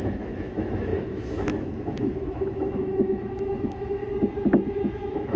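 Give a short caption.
E233-series electric train running: a steady hum and rumble of motors and wheels on rail, with irregular sharp clicks as the wheels pass rail joints and points.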